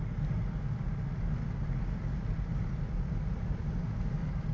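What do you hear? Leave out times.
Steady road noise of a car cruising at highway speed, heard inside the car: an even drone of tyres and engine, heaviest in the low end.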